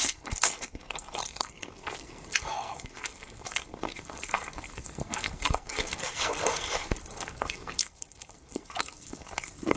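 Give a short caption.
Close-miked eating sounds: wet chewing of thick, saucy instant noodles with many small mouth clicks, broken by several louder slurps.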